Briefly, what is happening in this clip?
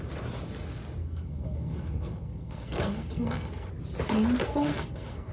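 Products being handled inside a cardboard shipping box: quiet rustling with a few light knocks of small boxed items against the carton.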